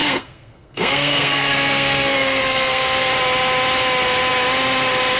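Cordless hammer drill in concrete mode drilling into a concrete block at high speed. A short blip of the trigger is followed about a second later by a long continuous run, loud, with a steady whine at an even pitch.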